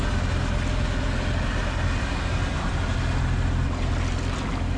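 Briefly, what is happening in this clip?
Sailboat's engine running steadily under way, a low drone, with the boat motoring across flat calm water.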